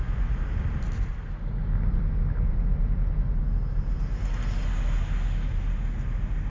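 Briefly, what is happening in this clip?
Car driving slowly, heard from inside the cabin: a steady low rumble of engine and tyres.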